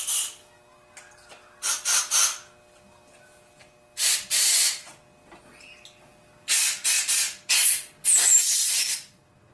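Air blow gun blowing out the passages of a cleaned Weber ICT carburetor body, in short hissing blasts: about five bursts, each under a second, several of them quick double or triple pulses.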